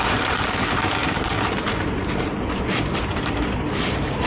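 Dry soya chunks tipped from a plastic bag into a steel bowl of water: a soft splashing and bag crinkle, loudest at first and dying away, with a few light clicks as the chunks settle.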